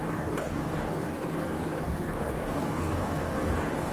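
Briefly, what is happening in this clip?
Tractor engine running steadily under load while pulling a mounted subsoiler through the ground, with the machinery's constant noise and a few faint clicks.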